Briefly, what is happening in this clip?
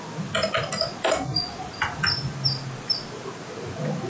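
Computer keyboard keys tapped a few times, quietly and unevenly.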